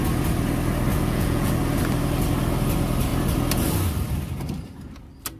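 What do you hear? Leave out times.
GM Caravan's engine idling steadily, heard from inside the cabin.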